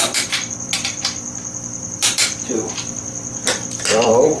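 Sharp metallic clicks, several in quick pairs, from a click-type torque wrench releasing as the main bearing cap bolts of a Ford 302 V8 are rechecked at torque.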